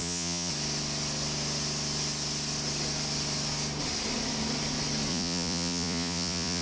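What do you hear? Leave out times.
Pressure washer running with a steady hum while its foam lance sprays a continuous hissing jet of snow foam onto a car.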